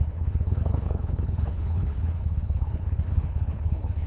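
Cruiser motorcycle's engine running at low revs while the bike rolls slowly, a steady low pulsing beat.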